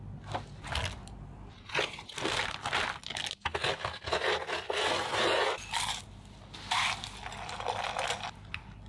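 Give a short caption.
Close-up kitchen preparation sounds.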